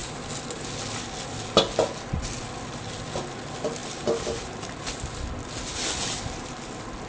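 Crinkling and rustling of clear plastic wrap being handled and pulled off stainless steel dog bowls, with a few light clicks and knocks, the sharpest about one and a half seconds in.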